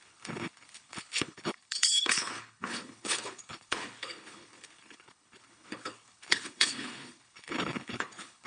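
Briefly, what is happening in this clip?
Steel parts clinking and scraping as they are handled and fitted together on a wooden bench, in short irregular bursts.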